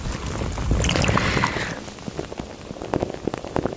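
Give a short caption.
Close-miked hand sounds: palms and fingers rubbing and swishing right in front of the microphone, in uneven swells with a low rumble.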